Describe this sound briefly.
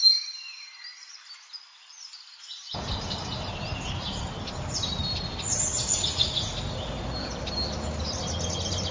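Several birds calling, with high chirps, whistles and quick trills coming in bursts.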